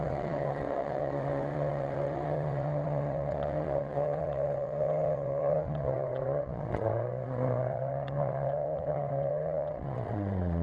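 Off-road 4x4 engine revving hard under load as the truck churns through deep mud. The revs hold high and waver, with a few sharp ticks of flung debris, then fall away near the end.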